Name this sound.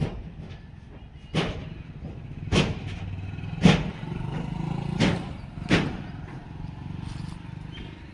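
traffic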